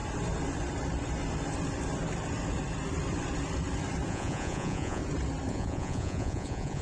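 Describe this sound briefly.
Land Rover engine running as it climbs a broken, boulder-strewn mountain road, with steady loud rumble and road noise.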